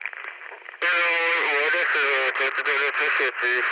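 A voice with a radio-like, narrow sound, faint at first and much louder from about a second in, its pitch held and wavering.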